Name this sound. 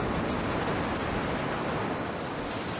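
ocean surf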